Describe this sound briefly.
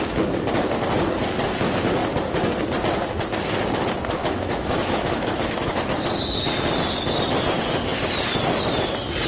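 Firecrackers and aerial fireworks going off in a dense, unbroken crackle of rapid bangs.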